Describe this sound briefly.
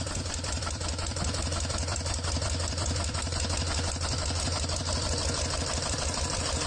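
Single-cylinder diesel engine of a two-wheel walking tractor chugging steadily with a fast, even beat.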